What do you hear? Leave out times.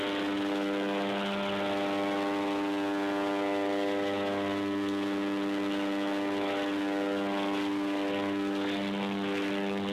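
Steady drone of a de Havilland DHC-6 Twin Otter's twin turboprop engines and propellers, heard loud from inside the cabin as a constant low hum with a strong fixed pitch.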